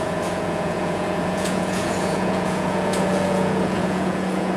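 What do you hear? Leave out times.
Scania K230UB city bus's diesel engine and drivetrain, heard from inside the passenger cabin while the bus drives along, with steady whining tones and light interior rattles.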